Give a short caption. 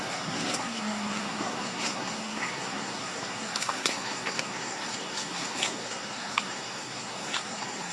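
Insects trilling steadily with a high, pulsing buzz, with scattered short sharp clicks throughout.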